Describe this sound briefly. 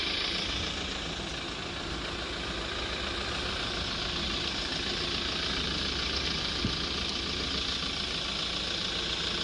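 Hyundai Porter II truck's diesel engine idling steadily.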